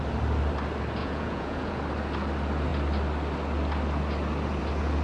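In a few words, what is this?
stream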